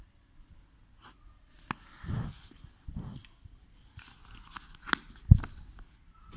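Handling and writing sounds from a liquid-ink pen on notebook paper: scattered small clicks and soft rubbing. Near the end come a sharp click as the pen is pushed into its plastic cap, then a dull thump, the loudest sound, as the capped pen is set down on the notebook.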